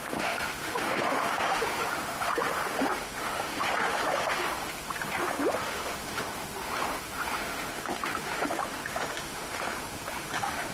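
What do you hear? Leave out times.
Water splashing lightly beside a kayak.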